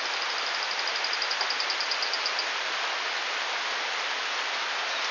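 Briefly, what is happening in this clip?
Steady, even hiss of light rain.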